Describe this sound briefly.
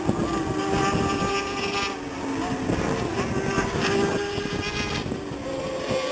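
Superbike race motorcycles' high-revving engines heard across the circuit, several bikes at once, their pitch climbing and stepping through gear changes again and again.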